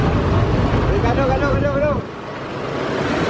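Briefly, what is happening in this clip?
Busy street traffic.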